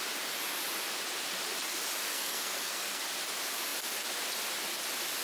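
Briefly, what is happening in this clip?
Night insect chorus.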